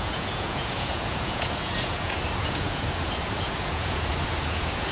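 Outdoor ambience: a steady hiss of air and rustling leaves. Two short sharp clicks come close together about two seconds in.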